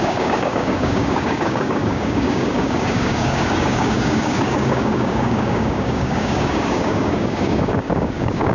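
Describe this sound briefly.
BNSF intermodal freight train's double-stack container cars and trailer flatcars rolling past close by: steel wheels running on the rails in a loud, steady noise, with wind noise on the microphone.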